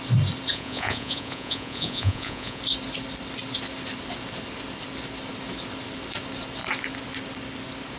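A lionhead–Dutch mix rabbit biting and chewing raw cucumber: faint, crisp, irregular little crunches and clicks, dense in the first half, sparser in the middle, with a few sharper ones near the end.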